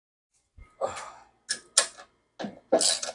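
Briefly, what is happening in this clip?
Hand-tool work on the engine parts: a few scattered scrapes and knocks.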